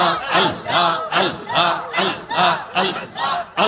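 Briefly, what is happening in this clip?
A man's voice holds a long sung note.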